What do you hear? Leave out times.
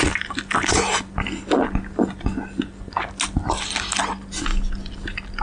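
Close-miked biting and chewing of fresh fruit: a series of sharp, wet crunching bites.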